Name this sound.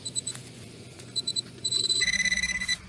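metal detector pinpointer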